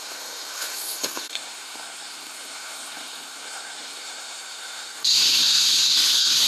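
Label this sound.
cicada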